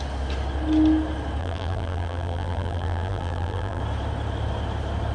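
Alishan Forest Railway diesel locomotive running steadily as its cargo train rolls slowly in, a continuous low engine drone, with one brief tone about half a second in.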